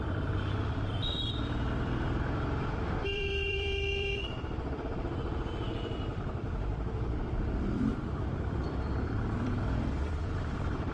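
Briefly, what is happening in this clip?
Motorcycle engine and road rumble in heavy traffic, with vehicle horns honking.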